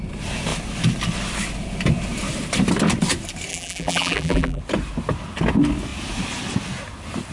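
Keys jangling with a run of sharp clicks and knocks as a driver gets out of a parked car: key and seatbelt handled, then the door opened.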